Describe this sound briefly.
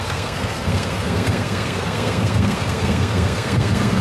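Heavy rain pouring steadily in a severe thunderstorm.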